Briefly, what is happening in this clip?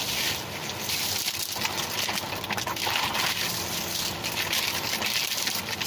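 Heavy rain pelting a car's roof and windshield, heard from inside the cabin as a dense crackling hiss.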